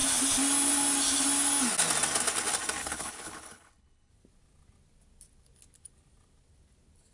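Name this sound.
disc sander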